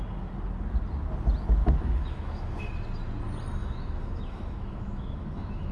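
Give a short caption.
Steady low background rumble.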